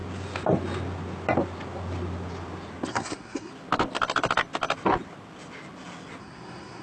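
Sharp wooden knocks as a socketed steel tool on its new wooden handle is rapped against a wooden plank surface, seating the handle in the socket. Two single knocks come first, then a quick run of about a dozen taps lasting just over a second.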